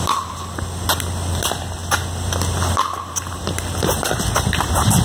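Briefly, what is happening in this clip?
Pickleball rally: the hard pop of paddles striking the plastic ball, with the ball bouncing on the concrete court and shoes scuffing between shots. Several sharp pops.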